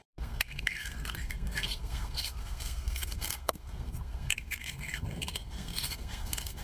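Steel melon baller scraping and carving into the firm flesh of a green squash, a dense run of rasping, crunching scrapes with many small clicks, over a low rumble.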